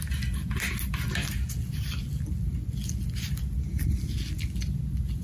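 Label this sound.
bike grip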